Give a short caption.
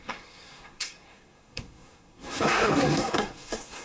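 Large cardboard shipping box being opened and its contents handled: scattered rustles, clicks and knocks.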